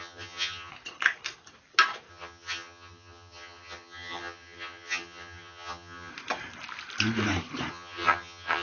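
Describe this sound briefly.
People eating spicy rabokki: noodles slurped and chewed.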